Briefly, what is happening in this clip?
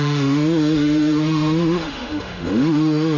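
KTM two-stroke enduro bike's engine revving hard under acceleration.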